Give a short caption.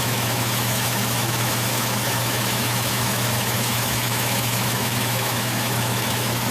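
Steady sizzling of food frying on a gas stove: marinated chicken wings on a griddle and potatoes in a pan of hot oil, with a steady low hum underneath.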